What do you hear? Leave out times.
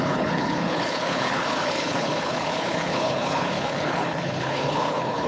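Several motorcycle engines running together under load as they pull on ropes against one man, a steady, unbroken sound.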